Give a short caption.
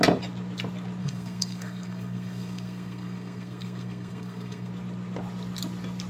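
Dishes being handled during a meal: scattered sharp clinks and knocks of a glass bowl and plate on the table, over a steady low hum.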